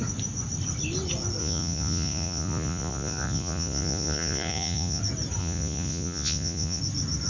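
A cricket chirring continuously in a fast, even pulsing trill, faint over a low rumble. A single sharp click comes about two-thirds of the way through.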